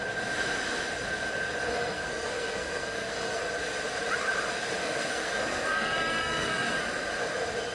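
Zip-line trolley pulleys rolling at speed along the steel cable: a steady high whine over a rushing noise. About five and a half seconds in, a second, higher whine joins briefly for about a second.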